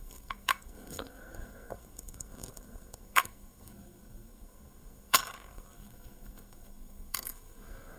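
Light hard clicks and taps as small circuit boards of a DJI O3 Air Unit are set down one at a time on a metal pocket scale's weighing platform, about five in all, the sharpest a little past halfway, with faint handling rustle between.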